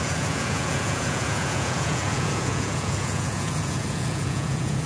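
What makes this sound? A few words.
car engine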